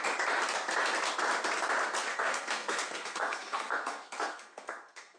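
Audience clapping after a talk, thinning out and fading away about five seconds in.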